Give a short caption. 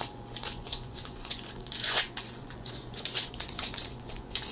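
Foil Pokémon Lost Thunder booster pack wrapper crinkling and tearing as it is opened and the cards are pulled out.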